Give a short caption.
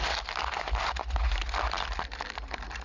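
Thin shaved-wood sheets (kyōgi) crinkling and crackling as hands bundle them and tie them with twine: a dense, irregular run of small crisp clicks.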